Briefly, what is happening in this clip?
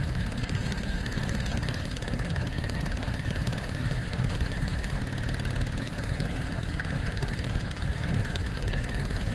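Harley-Davidson Iron 1200's 1200 cc V-twin engine running steadily as the motorcycle is ridden, over a steady rush of wind and road noise.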